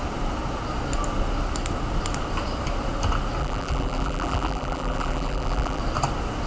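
Computer keyboard being typed on: scattered key clicks, several in quick pairs early on and a few single ones later, over a steady low background hum.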